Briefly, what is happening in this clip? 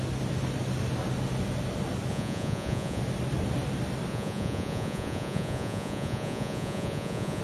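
Snack-processing machinery running: a rotating coating drum pouring puffed snack balls onto a conveyor belt, giving a steady low hum over a constant rushing noise, with a few brief knocks.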